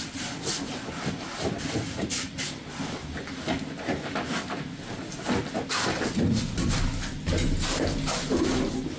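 Steel hand trowel scraping and spreading wet cement mortar on top of a concrete pillar, a run of short scrapes and taps, with louder scrapes and knocks about five and a half to seven and a half seconds in.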